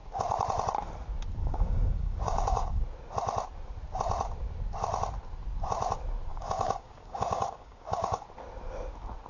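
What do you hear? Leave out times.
Airsoft gun firing on full auto in bursts, each a fast rattle of shots.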